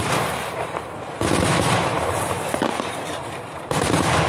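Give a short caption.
Daytime display fireworks exploding overhead: a continuous, irregular barrage of sharp, loud bangs, sometimes in quick clusters, each trailing off in a short echo.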